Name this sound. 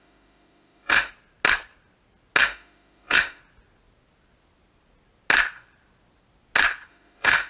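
gunshot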